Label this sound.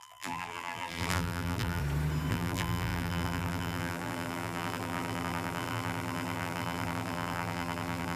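truck engine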